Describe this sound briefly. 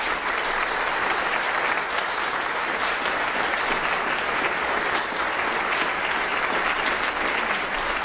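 Audience applause, steady and dense clapping.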